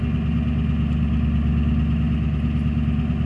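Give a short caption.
Ford E350 van's 7.3 Power Stroke turbodiesel V8, fitted with dual 5-inch exhaust, idling steadily with a deep, even tone and no revving.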